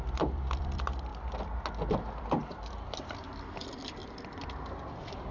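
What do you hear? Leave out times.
Car door being opened and gear handled inside: a string of clicks, knocks and rattles, with keys jangling, over a low rumble.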